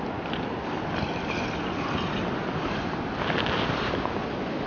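Steady wind noise on the microphone, a low rumbling haze with no distinct events.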